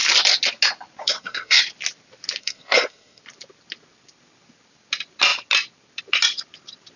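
Hands handling trading cards and a clear plastic magnetic one-touch card holder: light rustling and plastic clicks, with one sharp click about two and a half seconds in and a few more clicks near the end.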